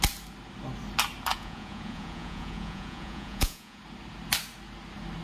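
Toggle mechanism of a 100 A four-pole moulded-case circuit breaker snapping as its handle is switched on, tripped and reset to test the reassembled trip section. Five sharp clicks, the loudest about a quarter second in and again about three and a half seconds in.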